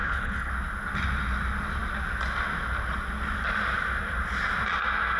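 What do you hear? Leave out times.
Ice hockey rink sound: a steady scraping hiss of skates on the ice over a low background hum.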